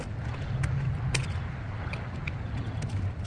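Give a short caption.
Chrome trim around a car's back window being pulled free of its clips by hand, giving scattered light clicks and taps over a low steady hum.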